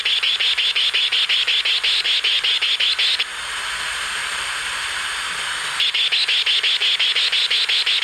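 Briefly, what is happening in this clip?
Portable AM/FM radio's speaker giving out loud, rapidly pulsing buzzy static as the output of a homemade satellite-LNB metal detector.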